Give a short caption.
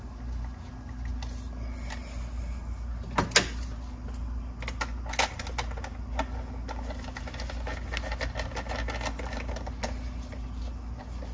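Hand tools working on a spark plug in a BMW B58 engine: intermittent clicks and metal clinks of a ratchet, socket and extension, over a steady low hum.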